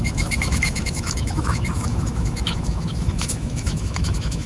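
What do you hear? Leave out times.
A deshedding comb raking through a short-haired dog's coat in quick, repeated strokes, a soft steady scratching. It is pulling out loose shedding undercoat.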